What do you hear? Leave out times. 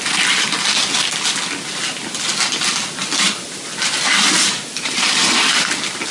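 Wrapping paper being torn and crumpled by hand as a gift is unwrapped, in irregular rips and rustles.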